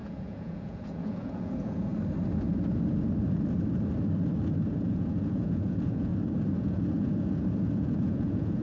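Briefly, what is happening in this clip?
Jet airliner's engines and rolling noise heard inside the cabin over the wing.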